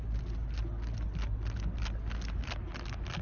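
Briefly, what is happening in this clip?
Low, steady outdoor rumble.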